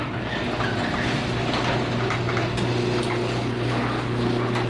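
Sectional garage door rolling open on its opener: a steady motor hum with rattling and clicks from the door panels and rollers in the tracks.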